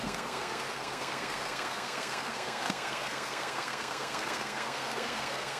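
Steady rush of running water, water pouring over the bank into the shallow flooded pond.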